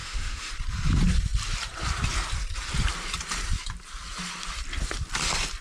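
Steel trowel scraping and smoothing wet concrete on a step, with sharper scraping strokes near the end. A low rumble runs underneath, loudest about half a second in.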